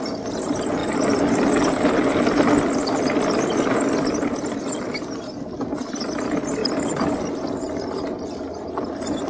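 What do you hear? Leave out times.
Homebuilt wooden tank driving on grass, its dual NPC Black Max 3.8 HP electric motors and wooden-slatted tracks making a loud, steady hum.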